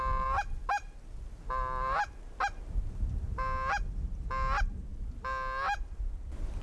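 A hand-held goose call blown in a series of Canada goose honks. There are about seven, each a short held note that breaks sharply upward, with a quick cluck after some of them, and the calling stops about six seconds in. Wind rumbles on the microphone throughout.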